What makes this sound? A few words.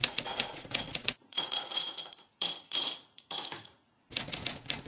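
typewriter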